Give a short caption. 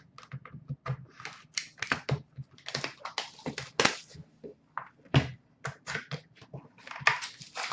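Foil wrappers of Upper Deck hockey card packs crinkling and tearing open, with cards being shuffled, in quick irregular crackles and rustles.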